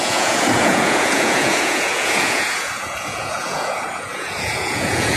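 Small waves breaking and washing up on a sandy beach: an even rushing wash that surges louder, eases off midway and builds again near the end.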